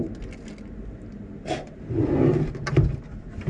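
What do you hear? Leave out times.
Motorhome overhead locker doors opening and shutting and a glass bowl being taken out and handled: a string of sharp clicks, knocks and clunks.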